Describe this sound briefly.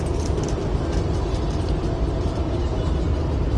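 Outdoor city ambience dominated by a steady low rumble of road traffic.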